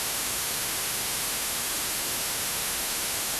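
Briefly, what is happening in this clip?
White noise test signal: a steady, loud hiss containing all frequencies at the same level.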